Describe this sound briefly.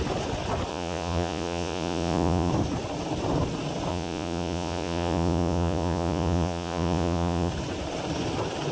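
Helicopter hovering overhead with a long-line load, its rotor and engines running loud and steady.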